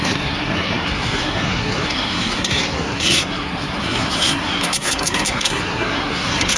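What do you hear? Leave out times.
Sand and small metal bits rattling and scraping in a perforated metal beach sand scoop as it is shaken and sifted, coming in several clusters of clicks over a steady background hiss.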